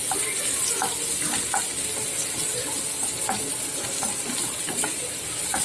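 Chopped onions sizzling in a little hot oil in a nonstick kadhai while a wooden spatula stirs them: a steady high hiss with scattered light scrapes and taps of the spatula against the pan.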